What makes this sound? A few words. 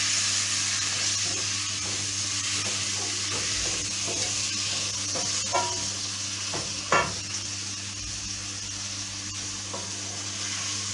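frying food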